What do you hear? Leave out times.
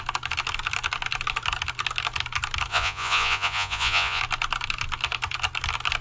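Fast, continuous typing on an Archon AK87 hot-swap tenkeyless mechanical keyboard fitted with unlubricated Tealios V2 linear switches (65 g) and Leopold keycaps: a steady stream of keystroke clacks.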